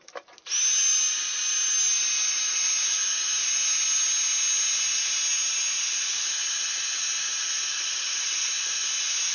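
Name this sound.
heat gun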